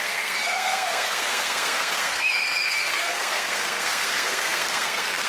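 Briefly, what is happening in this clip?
Crowd applauding and cheering.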